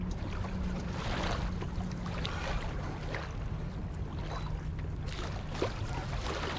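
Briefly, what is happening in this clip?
Kayak moving on open water: a steady low hum with water washing along the hull, broken by a few short squeaks and clicks while a hooked fish is being fought on rod and reel.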